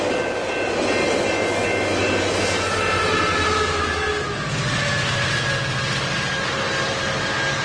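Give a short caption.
Commuter trains passing.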